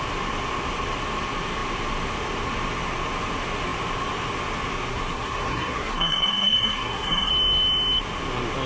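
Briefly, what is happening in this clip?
Steady in-flight cabin noise of a small aircraft: a constant drone of engine and airflow.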